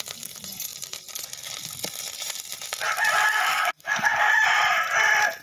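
A rooster crowing loudly about halfway through, in two parts with a short break between, over the faint sizzle of onions, chilli and garlic frying in oil in a metal kadai.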